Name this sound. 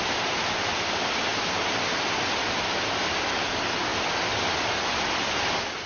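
waterfall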